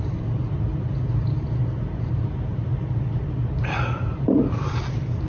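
Steady low hum of room tone while a man drinks beer from a pint glass. About three and a half seconds in comes a breathy exhale, then a short sharp knock as the glass is set down on the bar, then a breathy 'oh'.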